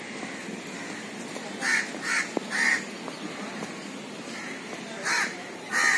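Short bird calls: three in quick succession about two seconds in and two more near the end, over a steady outdoor background hum, with a single sharp click between the first calls.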